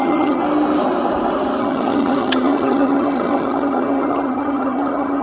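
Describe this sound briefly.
Small electric motor of a radio-controlled construction model running with a steady whine, its pitch stepping slightly up and down as the load changes.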